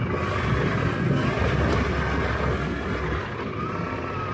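KTM 790 Adventure R's parallel-twin engine running steadily on a loose, sandy downhill trail, with steady wind and dirt noise around it. A faint high whine comes in near the end.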